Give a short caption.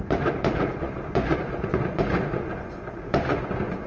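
Fireworks and firecrackers going off.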